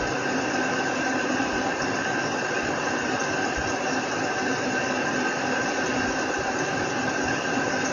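Steady background hiss with a faint steady hum: room tone and microphone noise, unchanging throughout.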